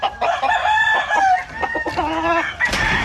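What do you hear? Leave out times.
Several gamefowl roosters crowing, their calls overlapping one another.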